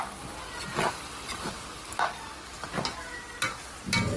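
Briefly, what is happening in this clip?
Pieces of rooster with tomato sizzling in a large pot while a spoon stirs them, scraping and knocking against the pot several times. The meat is still frying dry, before any liquid goes in.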